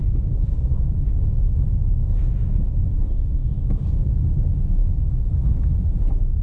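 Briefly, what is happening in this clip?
Steady low rumble inside a Hyundai Creta's cabin while it drives along a street: engine and tyre noise.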